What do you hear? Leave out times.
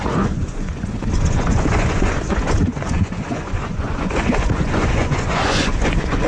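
E-mountain bike riding downhill on a forest single trail: a continuous rattling of the bike and its tyres over dirt, roots and leaves.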